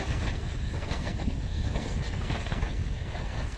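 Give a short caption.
Downhill mountain bike ridden fast down a rough dirt trail, heard from a camera on the rider: a constant rumble of wind and tyres on dirt, with rapid knocks and rattles of the bike over roots and bumps.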